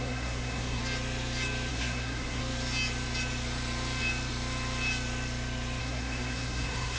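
Corded electric grinder running steadily, with rough scraping a few times as it is worked over a cow's hoof during trimming.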